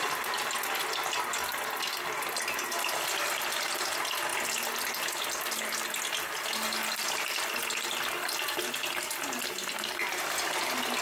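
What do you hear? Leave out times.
Fish cakes frying in oil in a stainless steel pot: a steady sizzling hiss full of fine crackles that starts suddenly as the first cakes go in.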